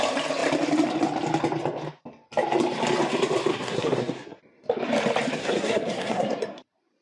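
Melon-flavoured milk glugging out of small upturned bottles, two at a time, into a tall glass, filling it up. Three pours of about two seconds each, with short breaks between them.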